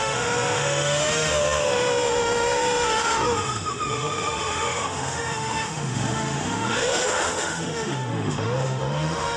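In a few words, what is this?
motorcycle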